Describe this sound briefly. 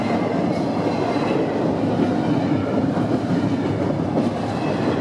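Double-stack intermodal freight train's container well cars rolling past at close range: a steady rumble and clatter of steel wheels on the rails, with occasional faint high wheel squeals.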